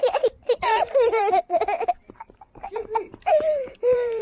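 A young boy laughing and giggling in a string of short, high-pitched bursts, with a brief lull about halfway through.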